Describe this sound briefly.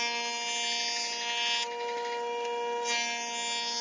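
Jointer-planer running with a steady motor hum, its cutter head shaving a pine board in repeated hissing swells.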